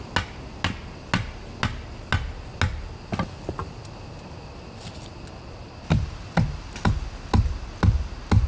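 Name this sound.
hand tool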